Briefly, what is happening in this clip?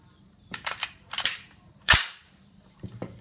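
Gunfire.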